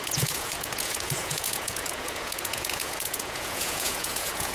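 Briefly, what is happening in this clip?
Small fire of dry twigs and tinder crackling, with many sharp irregular snaps and pops.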